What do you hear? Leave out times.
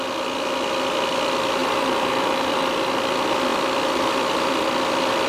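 Appion G5 Twin refrigerant recovery machine running steadily, a constant mechanical hum with a steady whine, its compressor pulling the last of the R-410A out of a home air conditioner into a recovery tank as the system pressure nears vacuum.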